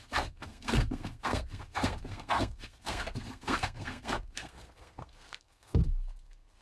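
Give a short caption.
Hand work on wooden boards.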